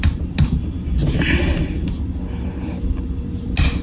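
Small plastic LEGO pieces clicking as they are handled and pressed together: two light clicks early, some soft handling, and one sharper, louder click near the end.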